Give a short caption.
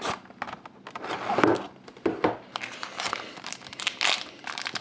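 Foil wrapper of a trading card pack being torn open and crinkled by hand.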